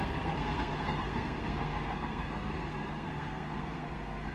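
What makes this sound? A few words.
freight train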